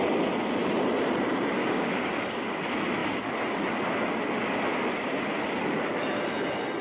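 Churning tsunami floodwater: a steady, loud rush of water noise.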